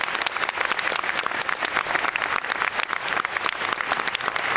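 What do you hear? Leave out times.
Audience applauding, a dense, steady clapping that holds throughout.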